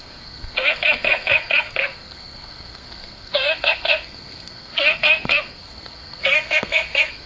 綠屋民宿, 桃米里 Taiwan - Frogs sound
Frogs sound, Small ecological pool, Rainy Day
Puli Township, Nantou County, Taiwan, 27 August, 06:39